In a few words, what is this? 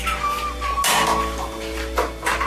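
stand mixer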